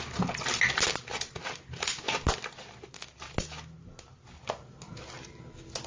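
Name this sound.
slime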